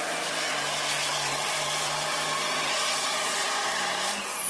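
Diesel pickup truck pulling a sled at full throttle, its engine running loud and steady. Near the end a high whistle falls in pitch.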